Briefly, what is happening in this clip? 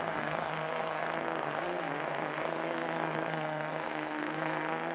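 Diesel pickup engine at full throttle under heavy load, pulling a weight sled.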